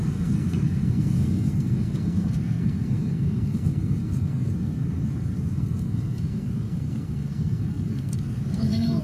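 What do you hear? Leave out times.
Steady low rumble of a car in traffic, heard from inside the cabin: engine and road noise with no sudden events.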